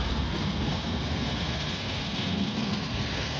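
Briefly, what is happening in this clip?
Manchester Metrolink tram pulling away from the platform and running off down the track.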